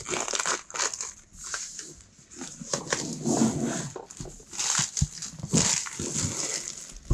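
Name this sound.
shrink wrap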